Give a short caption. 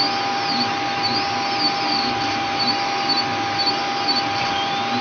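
MakerGear M2 3D printer printing.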